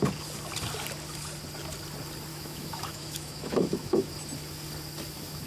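Canoe paddle working in flat water: soft dips and swirls with a few short splashes and gurgles, the loudest a pair about three and a half seconds in. A steady low hum runs underneath.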